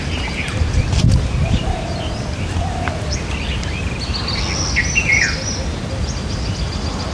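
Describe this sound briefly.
Several birds calling and chirping around a pond.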